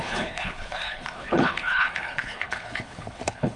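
Men's voices calling out short shouts across an outdoor football pitch, with a few sharp knocks and one louder thud a little before halfway through.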